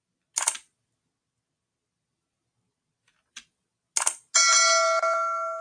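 A few short clicks, then a bell-like chime rings once, several steady tones together, fading away over about two seconds.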